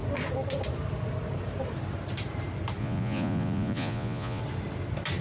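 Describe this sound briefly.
Light clicks and taps of plastic shaker caps and glass spice grinders set down and handled on a kitchen countertop.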